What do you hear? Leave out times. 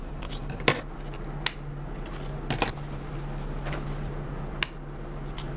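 Packaging or a bag crinkling and rustling as it is handled, with many small clicks and knocks.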